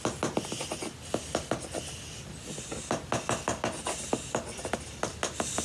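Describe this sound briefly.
Styluses scratching lines into black-coated scratch-art paper.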